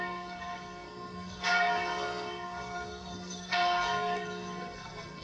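A bell tolling slowly, struck about every two seconds, each stroke ringing on and fading before the next.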